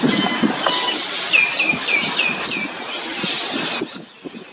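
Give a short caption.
Birds chirping.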